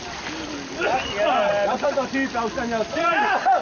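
Raised voices shouting, the words unclear, over a steady background hiss.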